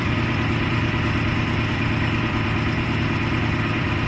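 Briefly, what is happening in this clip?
A dump truck's diesel engine idling steadily, a constant low hum.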